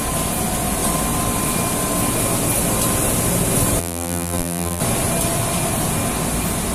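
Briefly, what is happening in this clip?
Steady low hum and rumble inside a stationary electric commuter train car, from its onboard ventilation and electrical equipment, with a faint steady whine above it.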